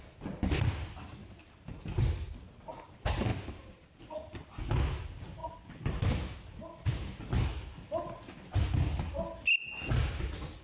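Bodies hitting wrestling mats in a large hall: about eight heavy thuds, roughly one every second and a half, from wrestlers grappling and being driven to the mat. A short high-pitched tone sounds at the very start and again near the end.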